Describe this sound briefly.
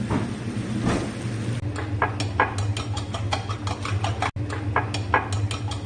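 Metal spoon clinking and scraping against a pan and a ceramic dish while stirring, in bursts of short knocks and clicks, over a steady low hum.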